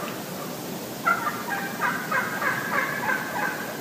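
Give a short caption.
Wild turkeys calling at the roost at fly-down time.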